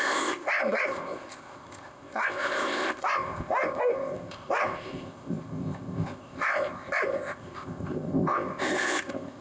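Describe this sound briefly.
East Siberian Laika barking hard and repeatedly at game held in a cage, in quick runs of sharp barks with short breaks between them.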